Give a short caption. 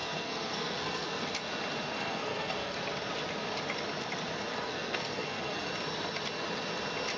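Commercial bubble-type fish and vegetable washing machine running: water churning and spraying in the stainless tank as a steady rushing hiss.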